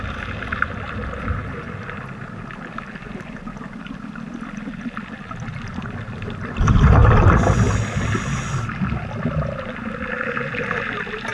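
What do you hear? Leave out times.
Scuba diver breathing through a regulator underwater.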